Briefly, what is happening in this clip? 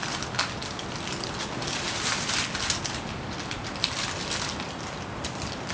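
Aluminium foil crinkling and crackling as its edges are folded and crimped tight around a food parcel to seal it airtight, with a few sharper crackles now and then.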